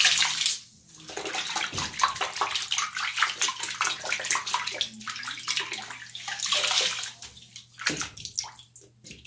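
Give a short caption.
Tap water running into a bathroom sink while a sponge scrubs the wet basin.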